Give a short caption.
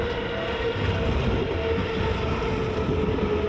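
Level-crossing warning bell ringing in an even, repeating ding over the loud, steady rumble and wheel clatter of an electric commuter train passing close by.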